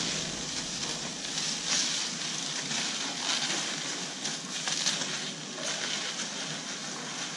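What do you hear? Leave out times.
Clear plastic sheeting crackling and rustling as it is pulled and spread over a pallet load.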